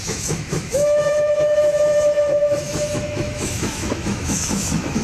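Steam locomotive working past with rhythmic exhaust chuffs; about half a second in, its whistle sounds one long steady note lasting about three seconds.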